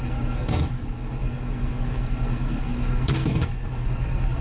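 Two sharp knocks from wooden cupboard doors being opened, under a second in and again about two and a half seconds later, over the steady low hum of the ship's machinery.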